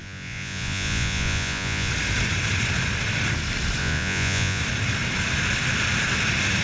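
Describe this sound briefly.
Honda CBR250R's single-cylinder engine pulling away from a standstill, its pitch climbing in steps as the rider shifts up through the gears.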